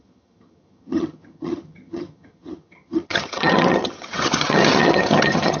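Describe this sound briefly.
Round ramen-noodle snack pieces poured from a foil bag into a small ceramic bowl: a few separate clicks and rustles first.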